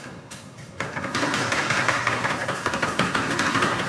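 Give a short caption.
Metal spatulas chopping rapidly on the steel cold plate of a rolled ice cream station, cutting chips into the ice cream base. A few separate strikes.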